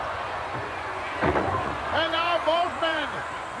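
Wrestling ring with a steady arena crowd noise, a single thump about one and a half seconds in, then a man's voice talking.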